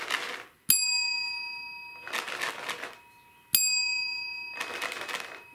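A plastic tub of cat treats shaken in three short rattles, alternating with two strikes of a desk service bell, each ring fading slowly. The bell is rung together with the treat rattle as a cue for food.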